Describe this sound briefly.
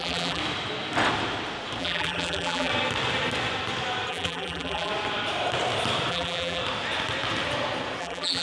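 Basketball bouncing on a hardwood gym floor in irregular thuds, with indistinct voices in the gym.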